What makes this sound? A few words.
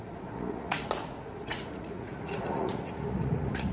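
drill clacks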